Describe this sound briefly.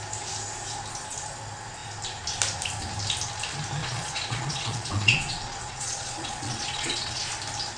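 Stuffed bitter gourds deep-frying in hot oil in an aluminium karahi: a steady sizzling hiss with fine crackles.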